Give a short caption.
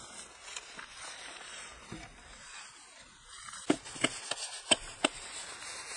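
Hand axe chopping and trimming a wooden pole.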